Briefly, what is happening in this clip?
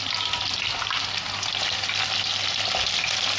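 Frozen thread-wrapped chicken pieces deep-frying in hot oil in a pan: a steady, dense sizzle made of many fine crackling pops.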